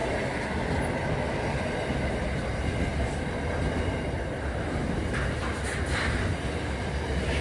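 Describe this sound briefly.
Freight train wagons rolling past close by: a steady heavy rumble of wheels on rail.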